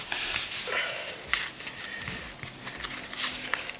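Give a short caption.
Trading cards being handled and set down on a playmat: a run of light clicks and rustles from the cards and fingers.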